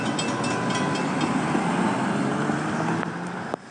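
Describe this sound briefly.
Cars and trucks driving across the grade crossing after the train has cleared, giving a steady rush of traffic noise.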